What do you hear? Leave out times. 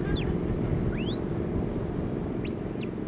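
A sheepdog handler whistling commands to his working dog: four short high-pitched whistles. Two are quick rising notes and two rise, hold and drop. A steady low rumble runs underneath.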